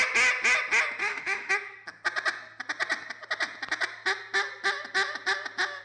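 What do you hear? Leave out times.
Buck Gardner Double Cross short-barrel, double-reed duck call blown in quick runs of mallard-hen quacks. It is loud.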